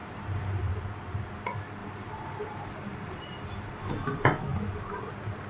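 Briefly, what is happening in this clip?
A computer mouse clicking in quick runs of several clicks, with a few single clicks between them, over a faint steady low hum.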